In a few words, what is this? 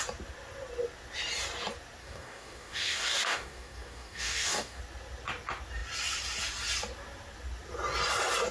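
turkey baster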